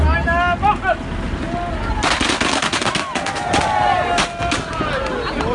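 A volley of handheld confetti cannons going off: a quick string of sharp pops beginning about two seconds in and lasting a couple of seconds.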